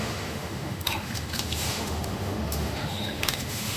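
Water flicked by hand from a tumbler onto moist compost soil in a pot, drops landing in scattered small ticks at uneven intervals. This is the single light moistening of a kitchen-waste compost.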